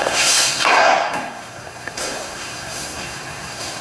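Hand tools being handled at a workbench: a few light knocks, then one sharp knock with a short ring about a second in, after which only faint room sound remains.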